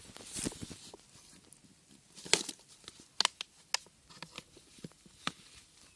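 A plastic bait jar being handled and shaken, with bait tipped out into a hand. Irregular knocks and taps of the jar mix with soft scraping and rustling.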